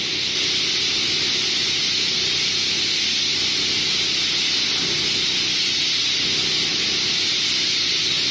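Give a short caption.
Optima OGB80120 plastic granulator running steadily while a conveyor feeds it plastic offcuts: a loud, constant hiss over a low machine hum.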